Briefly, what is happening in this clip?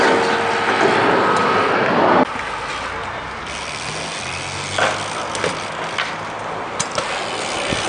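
BMX tyres rolling on skatepark concrete.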